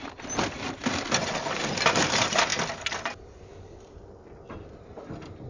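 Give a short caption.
Charcoal briquettes poured from a bag into a grill.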